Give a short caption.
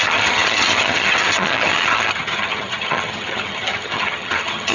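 Heavy rain and hail coming down, a dense rushing hiss full of sharp clicking hits.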